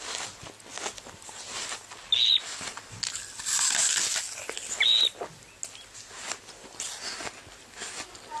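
Bird wings flapping among scattered rustles, loudest in a burst about three and a half seconds in, with two short high chirps.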